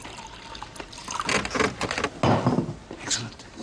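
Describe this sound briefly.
Liquid being poured into a vessel in uneven spurts.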